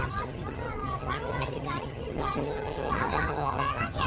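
Children's excited chatter and laughter in high voices, with a steady low rumble underneath.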